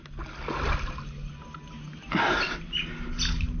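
Water splashing as a hooked cod thrashes at the surface beside the boat. There is one loud splash about two and a half seconds in, over a steady low hum.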